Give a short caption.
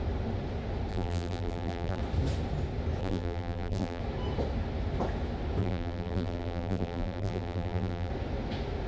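Cabin sound of a moving MAN A95 double-decker bus: a steady low drone from the diesel engine and driveline, with road rumble.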